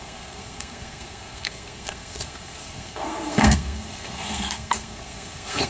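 Handling noise: a few light clicks and, about three and a half seconds in, one louder knock with a short rustle.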